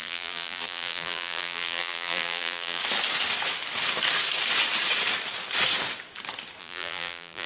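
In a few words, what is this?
plastic packaging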